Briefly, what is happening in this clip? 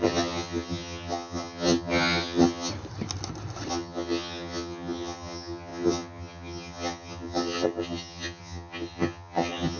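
Handling noise as a rubber inner tube is pushed and worked into a wheelbarrow tyre by hand.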